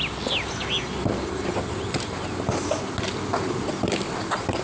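Football being kicked and touched between two players: a string of sharp thuds, about seven, more often in the second half. Faint bird chirps near the start.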